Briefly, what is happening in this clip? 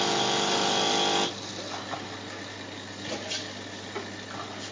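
Nespresso CitiZ capsule machine's pump buzzing steadily while it brews coffee into a cup.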